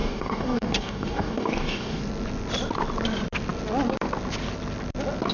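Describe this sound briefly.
Tennis rally.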